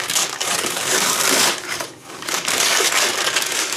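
Brown kraft-paper wrapping being torn and crumpled as it is pulled off a cardboard mailing box: a dense, loud rustling and tearing, with a brief lull about two seconds in.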